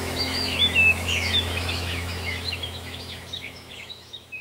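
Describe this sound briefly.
Small birds chirping and singing over a low steady hum.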